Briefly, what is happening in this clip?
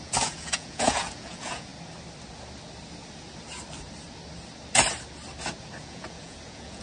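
Footsteps in work boots on loose soil and gravel: a few scattered, irregular steps over a steady low hum.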